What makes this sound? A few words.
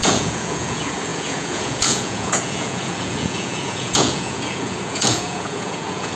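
knocks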